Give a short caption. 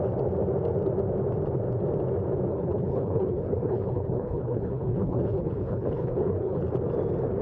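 Steady wind and road noise on a bicycle-mounted camera while riding.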